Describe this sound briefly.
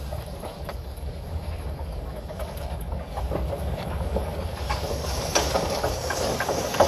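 Vehicle creeping along a rough dirt road, heard from inside the cab: a steady low engine hum under tyre noise.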